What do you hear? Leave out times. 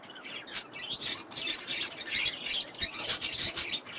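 A flock of small aviary parrots, budgerigars among them, chirping and chattering densely.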